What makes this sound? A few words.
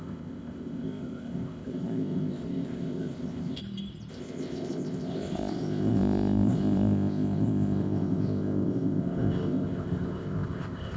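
vehicle engine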